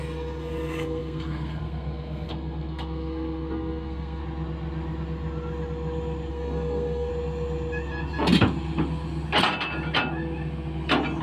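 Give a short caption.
Tata Hitachi 220 LC crawler excavator running steadily with a low drone and several constant tones.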